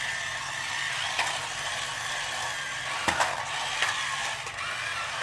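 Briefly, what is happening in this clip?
Sharper Image X-Treme Vortex RC stunt vehicle driving on a tile floor: the steady high whir of its small electric wheel motors and plastic gears, broken now and then by short clacks and knocks as it tumbles and hits the baseboard.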